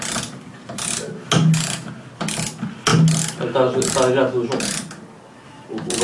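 Ratchet wrench clicking in repeated short strokes as it snugs the top nut onto a shock absorber's shaft, some eight strokes spaced half a second to a second apart, with a little pitched metallic ringing between some of them.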